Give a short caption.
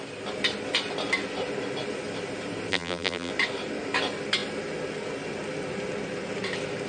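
Metal spatula scraping and clanking against a steel wok while fried rice is stir-fried, in irregular sharp clinks and scrapes over a steady low rush.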